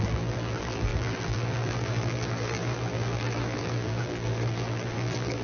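Strong Spas hot tub with its jets running: the jet pump hums steadily under the sound of churning, splashing water.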